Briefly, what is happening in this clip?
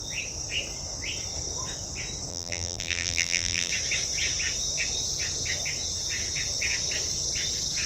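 Insects calling: a steady high buzz over a rapid run of chirps.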